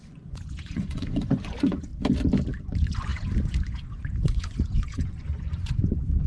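Sea water lapping and splashing against the hull of a small outrigger boat, over a steady low wind rumble on the microphone, with a few sharp knocks and splashes about one and a half to two and a half seconds in.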